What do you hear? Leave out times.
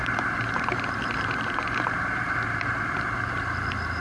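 Gill net being handled in a small wooden boat: scattered light clicks and knocks as the net is pulled and piled into the hull, over a steady background hum.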